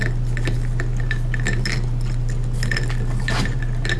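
Ice cubes clinking against a drinking glass as an iced drink is stirred with a straw: irregular light clinks with a short ring, a few louder ones in the second half.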